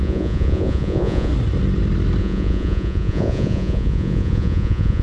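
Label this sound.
motorcycle engine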